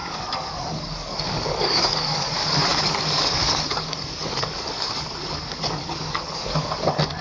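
Water rushing and spraying past the hulls of a Nacra 17 foiling catamaran at speed, with wind on the microphone and a steady low hum underneath. A few sharp knocks come near the end.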